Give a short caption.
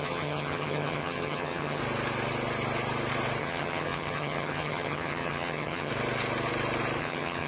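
Motor-driven meat grinder running steadily as raw chicken fillet is fed through it, a constant engine-like drone with a low hum.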